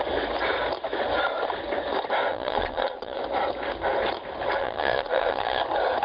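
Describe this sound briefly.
Continuous crackling, scraping noise, thick with small irregular clicks and knocks.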